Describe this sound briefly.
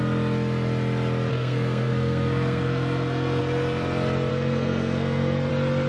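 Pickup truck engine rumbling at low revs.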